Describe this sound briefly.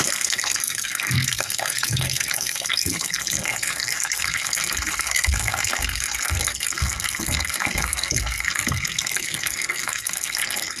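Water running and splashing out of a cast iron sewer pipe onto the dirt as it is being cut, with scattered dull knocks from the Ridgid chain soil pipe cutter clamped on it being worked.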